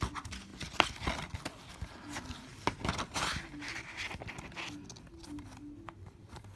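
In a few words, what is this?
paper rustling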